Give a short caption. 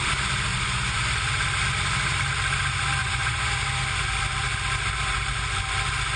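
Wittman Tailwind light aircraft's piston engine and propeller running steadily in flight.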